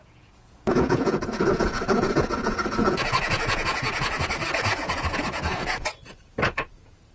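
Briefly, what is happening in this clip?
Steel plane parts lapped by hand: repeated back-and-forth strokes of metal rubbing on an abrasive, flattening them.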